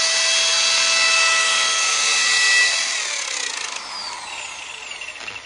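Corded electric drill boring into a wall: the motor runs at a steady whine for about three and a half seconds, then is released and winds down, its pitch falling, and stops shortly before the end.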